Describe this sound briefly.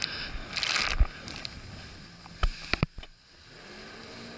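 Jet ski engine running over choppy water.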